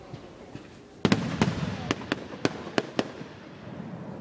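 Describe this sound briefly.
Aerial firework shells bursting in a rapid series of sharp bangs and cracks.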